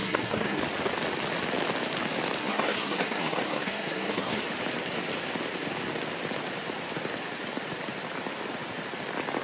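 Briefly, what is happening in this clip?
Heavy rain falling steadily: a loud, even hiss of countless drops striking surfaces, with no let-up.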